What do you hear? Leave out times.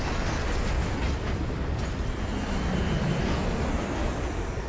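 Loud, steady rumbling roar of an airliner plunging down.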